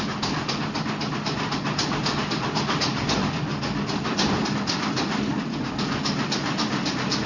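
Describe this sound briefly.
A vehicle running, heard from inside.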